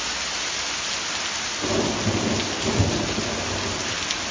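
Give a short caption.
Heavy rain falling steadily on pavement in a thunderstorm.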